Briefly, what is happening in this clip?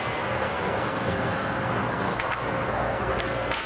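Ice hockey play on a rink: a steady hiss of skates on ice and arena noise over a low hum.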